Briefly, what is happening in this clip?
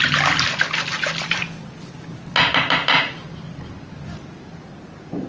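Metal wire whisk beating a thin sugar, water and oil mixture in a wooden bowl to dissolve the sugar.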